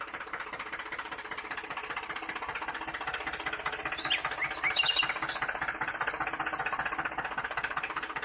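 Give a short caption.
Tractor engine starting.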